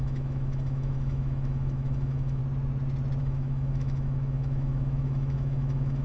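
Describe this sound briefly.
Pickup truck's engine and exhaust heard from inside the cab at highway cruise: a steady low drone with a constant pitch over road noise. The exhaust runs through an aftermarket Roush muffler with an added resonator that the owner says is only partly fixed and still builds up pressure in the cabin.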